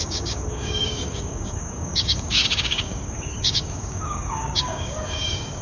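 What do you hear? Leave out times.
A steady, high-pitched insect trill runs throughout.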